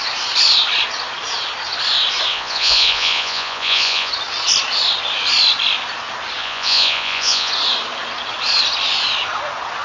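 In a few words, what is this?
birds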